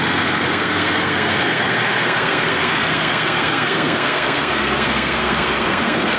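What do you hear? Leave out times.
Boat engine running steadily under way, with the rush of water along the hull; the engine note shifts a couple of times.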